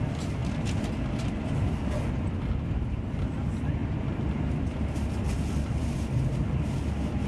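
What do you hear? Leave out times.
Steady running rumble of wheels on rail inside a passenger coach of an InterCity 125 HST at speed.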